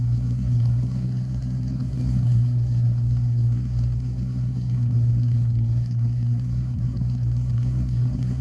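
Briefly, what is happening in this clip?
1976 Ford Torino's 351 Windsor V8 starting after a brief crank and running through true dual exhaust with Paradox Signature Series mufflers.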